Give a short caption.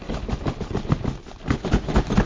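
Cardboard box being opened and its packaging handled: a quick run of small clicks, scrapes and knocks.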